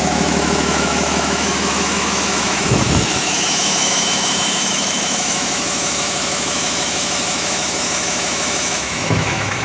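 2009 Cummins ISB 6.7-litre inline-six turbodiesel running steadily on an engine test stand, with a brief low thump about two and a half seconds in and another near the end.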